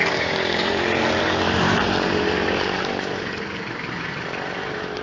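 A motor vehicle's engine passing by on the road, growing louder to its closest point about one and a half seconds in, then fading away.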